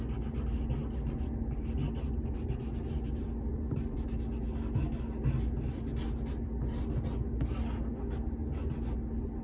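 Graphite pencil scratching across drawing paper in a run of quick, repeated sketching strokes with brief pauses between them.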